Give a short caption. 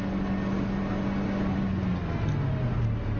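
Rally car's engine heard from inside the cabin, holding steady revs at speed.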